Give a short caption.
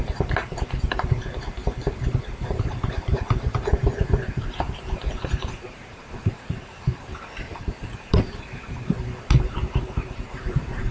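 Quick, rhythmic soft thumps and scratches of a stylus hatching strokes on a drawing tablet.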